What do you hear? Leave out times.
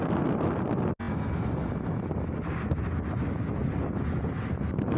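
Wind rushing over the microphone with road and traffic noise from a moving two-wheeler, broken by several sudden cuts to silence where short clips are joined.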